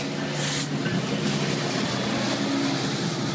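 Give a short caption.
BNSF diesel freight locomotives pass close by with a steady engine drone.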